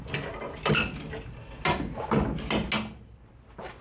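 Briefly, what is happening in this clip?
Hammer striking the steel clips on a truck's leaf spring pack to bend them open, sharp metal-on-metal blows in short bursts of two to five.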